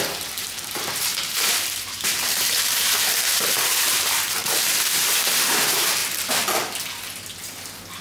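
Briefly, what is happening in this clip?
Bubble wrap and plastic packaging crinkling and rustling as a boxed item is lifted out and unwrapped by hand.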